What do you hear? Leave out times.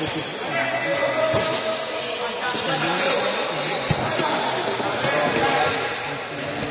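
Indoor futsal play echoing in a large hall: shoes squeaking on the court, the ball struck a few times, and players shouting.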